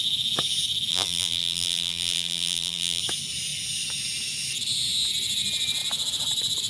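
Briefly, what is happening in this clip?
Evening chorus of insects: many shrill, steady trills layered high up, with frogs calling.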